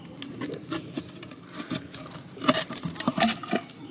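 A knife cutting around the paper top of a cardboard aerial firework shell and prying the lid off: irregular scratching, small clicks and paper crinkling, busier in the second half.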